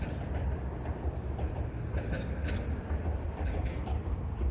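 Wind buffeting the microphone in a continuous, choppy low rumble, with a few brief swishes now and then.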